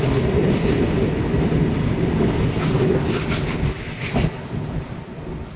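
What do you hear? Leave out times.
A long freight train of open-top wagons rolling past close by, its wheels clattering over the rail joints in a steady run of knocks.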